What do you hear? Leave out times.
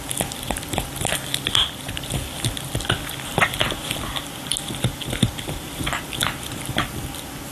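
French bulldog gnawing and chewing on a hard dried cow chew stick held in its paws: irregular crunches and clicks of teeth on the stick.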